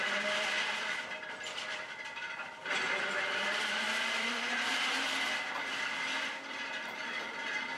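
GE B32-8 diesel locomotive running, its 12-cylinder engine holding a steady note that rises slightly about three and a half seconds in.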